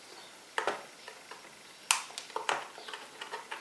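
A small cardboard box being opened by hand: scattered taps, scrapes and rustles of card and paper. The sharpest come about a second in and about two seconds in, with a run of smaller ones after.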